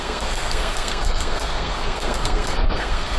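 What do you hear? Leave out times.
Quick, irregular clicking and tapping of a computer keyboard and mouse, over a steady low mains hum.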